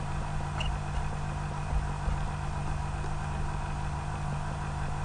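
Low, steady electrical hum and hiss of background recording noise, with one faint click about half a second in.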